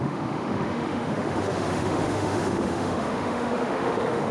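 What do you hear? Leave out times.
Steady road traffic: vehicle engines and tyres running, with horns sounding now and then.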